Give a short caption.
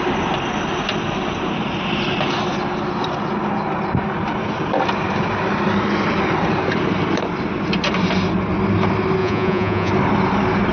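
Scattered clicks and taps of a screwdriver and plastic fuse-box parts being worked under a truck's dashboard, over a steady hum of vehicles in the background.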